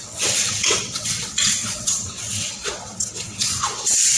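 Close-miked eating sounds: chewing a mouthful of chicken rice with raw onion and cucumber, with a few sharp clicks of a metal fork against the plate. A louder click about three and a half seconds in comes as a plastic cola bottle is picked up.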